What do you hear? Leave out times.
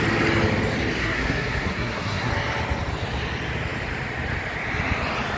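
Engine noise of a passing vehicle, swelling and fading.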